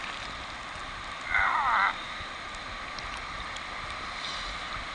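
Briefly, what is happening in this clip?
Steady hiss of surf on a flat sandy beach.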